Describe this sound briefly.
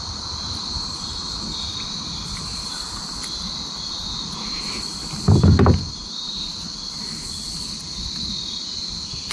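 Insects chirring steadily in a high, even band.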